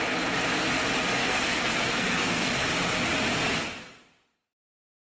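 Turboprop engines of a Dash 8-400 (Q400) airliner running as it taxis: a steady rush of propeller and engine noise that fades out about three and a half seconds in.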